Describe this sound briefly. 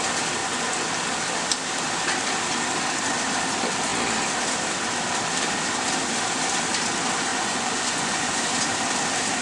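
Steady heavy rain from a thunderstorm, with scattered sharp ticks of drops striking close by.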